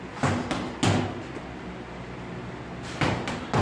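Gloved boxing punches landing in quick combinations: three smacks about half a second to a second in, then three more near the end, over a faint steady hum.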